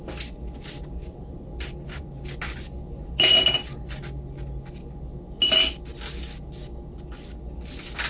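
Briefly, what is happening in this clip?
Kitchenware clinking and tapping on a counter: small scattered clicks, with three louder ringing clinks.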